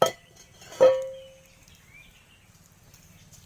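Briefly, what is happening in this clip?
Metal utensils and cookware handled over a wood fire.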